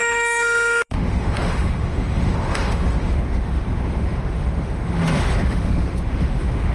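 Wind rushing and road noise from a moving car with its side window open, loud and steady. Near the start, a steady pitched tone lasts about a second before the wind noise begins.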